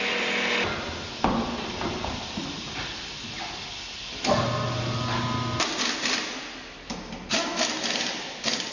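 Tire-shop machinery at work: a machine motor runs steadily for about a second and a half, starts up again around four seconds in, then gives way to a run of irregular metal clanks and knocks from tools and wheels.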